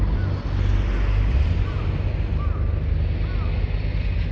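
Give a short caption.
Wind buffeting the microphone in a steady low rumble.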